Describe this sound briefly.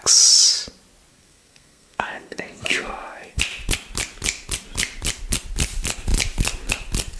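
Close-miked wet ASMR mouth sounds: soft lip and tongue noises and a brief hiss.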